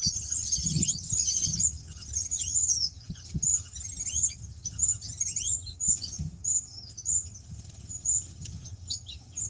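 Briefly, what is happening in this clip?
Gouldian finches chirping: a busy run of short, high-pitched calls.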